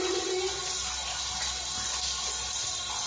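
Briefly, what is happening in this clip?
Water spraying steadily over a dog's coat during a bath and splashing onto the floor, a continuous hiss.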